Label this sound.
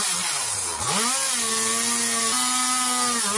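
power tool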